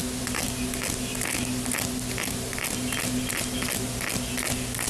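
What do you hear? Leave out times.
A deck of playing cards handled close to a wired earphone microphone.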